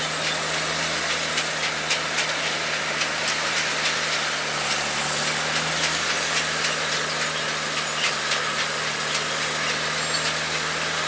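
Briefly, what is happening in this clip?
Farm machinery running. First a forage harvester chopping corn, heard as a steady rushing noise.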